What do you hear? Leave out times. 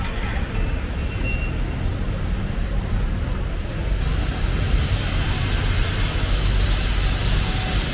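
Outdoor city-square ambience: a steady low rumble of street traffic, with faint voices of passers-by.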